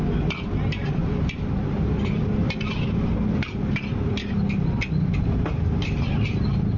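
A metal spatula scraping and clanking against a steel wok as vegetables are stir-fried, with sharp strikes at about two a second. Under the strikes are a steady sizzle and a low rumble.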